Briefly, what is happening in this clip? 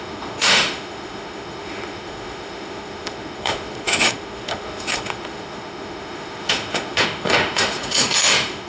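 Sockets and tools clicking and clinking.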